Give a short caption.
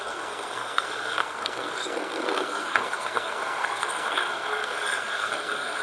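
LGB model streetcar running along garden-railway track: the steady whir of its small electric motor and gearing, with scattered light clicks.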